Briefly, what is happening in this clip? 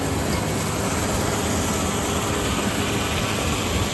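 Ten-wheeler manure spreader truck running in the field, its engine droning under a steady hissing, clattering noise from the rear beaters slinging manure.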